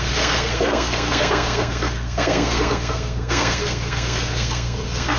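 Rustling and handling noises at a desk, in two short clusters of scuffs about a second apart, over a steady low hum.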